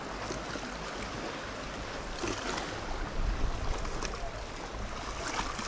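Sea waves washing and splashing against a sea wall, an even rushing wash with a low rumble that swells loudest about three to three and a half seconds in.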